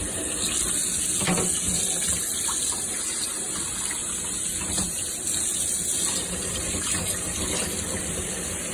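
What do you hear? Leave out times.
Kitchen faucet running a steady stream into a stainless steel sink, splashing on the basin.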